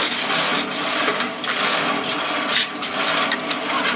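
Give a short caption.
Concrete work at a building site.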